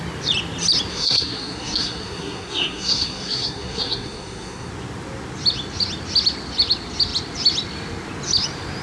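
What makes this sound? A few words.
bird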